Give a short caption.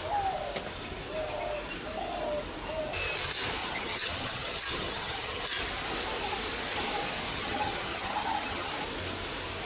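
Steady high-pitched chirring of crickets.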